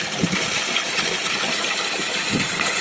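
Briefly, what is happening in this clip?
Small creek flowing past a shelf of edge ice: a steady soft rush of running water.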